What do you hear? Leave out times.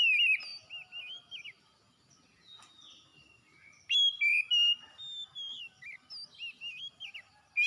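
Oriental magpie-robin singing.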